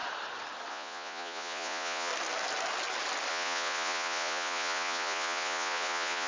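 A large theatre audience laughing and applauding. The clapping builds over the first couple of seconds into steady applause.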